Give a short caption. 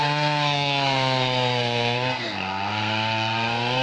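Stihl 070 two-stroke chainsaw idling.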